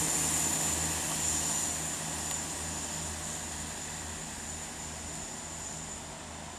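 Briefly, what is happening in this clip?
South Western Railway Class 159 diesel multiple unit pulling away under power, its diesel engines throbbing under a high steady whine. It fades steadily as the train draws away down the line.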